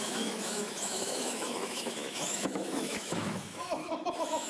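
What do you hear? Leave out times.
Radio-controlled monster trucks racing flat out across a hard floor: a continuous whine of motors and gearing with tyre noise.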